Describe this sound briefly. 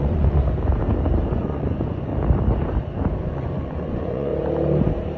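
A motor vehicle's engine running steadily as it drives along a road, heard from on board.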